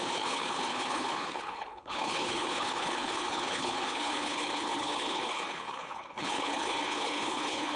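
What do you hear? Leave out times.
Electric blender motor running at full speed while it blends spinach and coconut milk into a smoothie, in three runs.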